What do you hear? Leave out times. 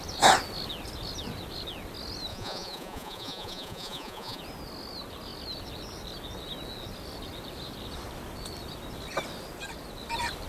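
Small birds chirping and trilling steadily in a high register over an open field.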